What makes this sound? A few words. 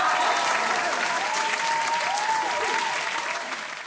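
applause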